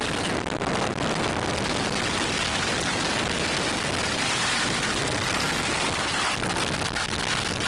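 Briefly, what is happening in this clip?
Steady, loud rushing wind noise on the microphone, with the sound of a moving vehicle.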